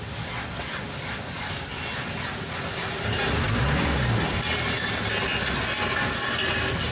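Aerosol throttle body cleaner sprayed in short hissing bursts onto a throttle body, with rubbing and handling noises and a few clicks. The spraying starts about two and a half seconds in and stops near the end.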